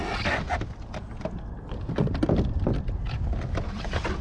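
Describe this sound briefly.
Rustling and scraping of clothing and fishing gear as an angler twists round in a kayak seat and pulls out a rod.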